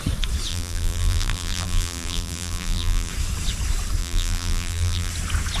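Outdoor ambience: faint short chirps of small animals, about two a second, over a low steady wind rumble on the microphone, with one sharp click at the very start.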